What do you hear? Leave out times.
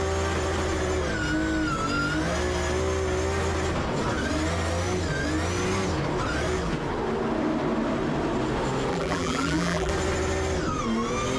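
Turbocharged 2JZ straight-six of a drift car heard from inside the cockpit, revving up and down again and again as the car drifts, over steady tyre and road noise. It is running with turned-down boost and a lowered rev limit on a shakedown run.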